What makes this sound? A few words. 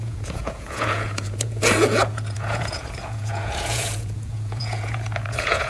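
push-pop toy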